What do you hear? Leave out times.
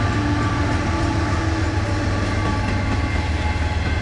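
Empty BNSF freight train passing.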